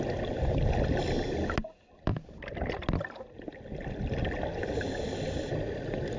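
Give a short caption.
Scuba divers' regulator exhaust bubbles gurgling and rumbling underwater, heard through a camera's waterproof housing, swelling and easing with each exhalation.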